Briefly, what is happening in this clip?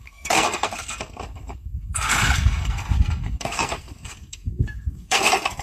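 Stony rubble being broken up and shifted with a long-handled digging tool: sharp knocks on stone.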